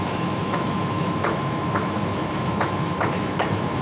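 Chalk writing on a blackboard: a string of faint, sharp clicks and taps, about six in four seconds and irregularly spaced, as the chalk strikes the board.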